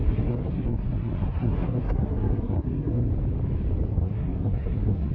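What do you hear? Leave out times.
Strong wind buffeting the microphone: a steady, rumbling roar of gusts with no let-up.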